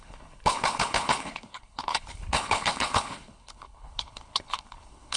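Compensated race pistol fired in rapid strings: about six fast shots about a second in, another string of about six around two and a half seconds in, a few fainter cracks after that, and a quick pair of loud shots near the end.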